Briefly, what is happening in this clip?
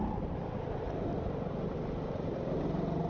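Go-kart engine heard from on board, revving up in long rising sweeps on the straights and falling away as the kart slows for corners, several times over.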